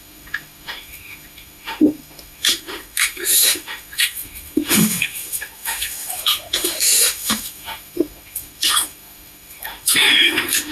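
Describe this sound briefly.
A person eating hand-made wheat noodle soup close to the microphone: chewing and mouth sounds with soft clicks of a metal spoon in the bowl, in short, irregular bursts.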